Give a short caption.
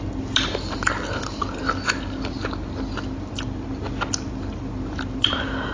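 Close-up chewing and biting of fresh pineapple spears, with scattered sharp mouth clicks.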